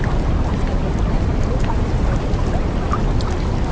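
Steady rain: an even hiss with scattered faint drop ticks.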